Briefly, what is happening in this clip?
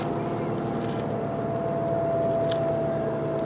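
Paper and sticker handling on a spiral planner page.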